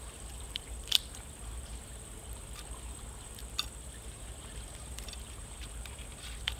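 Sharp cracks and clicks of grilled lobster shell being pulled apart by hand in a pan, about six times, the loudest about a second in. Under them run a steady high insect drone and a low rumble.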